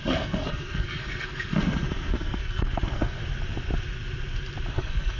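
A group of motorcycles, mostly KTMs, running at idle together in street traffic, a steady low rumble with scattered short knocks and clicks.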